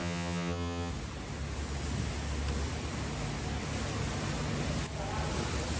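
Steady rushing noise with a deep rumble: the background din of a large supermarket, picked up by a handheld phone microphone as it moves.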